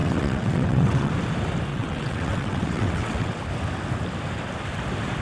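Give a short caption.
Wind gusting on the microphone over choppy lake water, with small waves lapping the shore. It is a steady, low rumble that swells and fades in gusts.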